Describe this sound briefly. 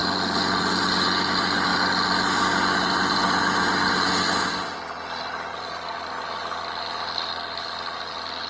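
Massey Ferguson 1200's Perkins six-cylinder diesel engine running hard while ploughing.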